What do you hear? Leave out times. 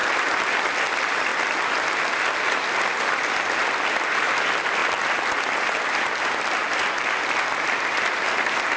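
A large audience applauding steadily: sustained clapping from many hands at an even level.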